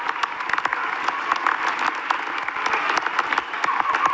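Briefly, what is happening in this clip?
A large crowd applauding in a big arena: many hands clapping at once in a dense, steady patter, with a few voices calling out over it.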